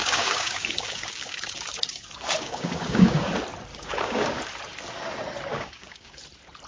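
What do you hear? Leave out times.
Water splashing and trickling in irregular bursts as African bush elephants drink in a river's shallows, dipping their trunks and stirring the water with their feet.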